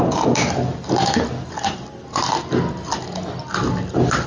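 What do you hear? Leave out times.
Close-up mouth sounds of tough desi chicken being bitten and chewed off the bone, with irregular crunches and clicks.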